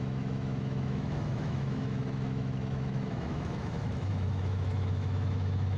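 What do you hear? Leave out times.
Heavy vehicle's engine running steadily with a low, even note.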